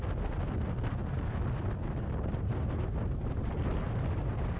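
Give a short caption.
Loud, steady wind noise rushing over the microphone of a scooter ridden at about 60 km/h, a dense low rumble with no clear engine note standing out.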